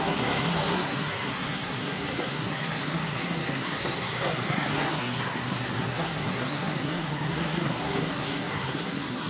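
Steady outdoor background noise: a low rumble with an even hiss above it, and no distinct events.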